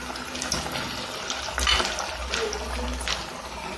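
Bread-and-potato cutlets deep-frying in hot oil in a pan: a steady sizzle with scattered crackles and pops, the sharpest a little under two seconds in.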